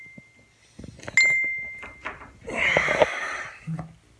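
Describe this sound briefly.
Smartphone notification dings.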